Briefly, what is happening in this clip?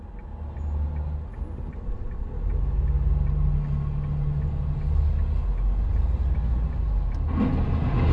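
A car engine rumbles low.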